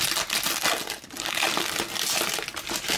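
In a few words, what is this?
card pack wrapper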